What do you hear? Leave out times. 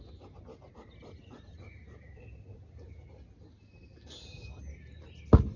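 A dog panting near the microphone.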